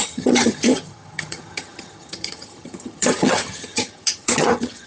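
Sharp clicks and clatter of small metal hand tools, a screwdriver and round-nose pliers, being picked up, handled and set down on a workbench: three clicks in the first second, then a quick cluster of knocks from about three seconds in.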